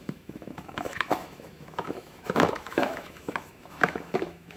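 A cardboard watch presentation box being handled: the inner box slid out of its sleeve and its hinged lid opened, giving a run of irregular light scrapes, taps and clicks.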